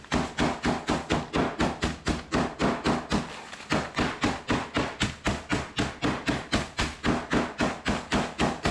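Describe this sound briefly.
Metal meat tenderizer mallet pounding Ritz crackers in a plastic bag on a wooden cutting board.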